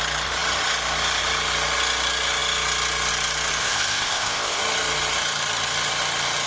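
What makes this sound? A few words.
reciprocating saw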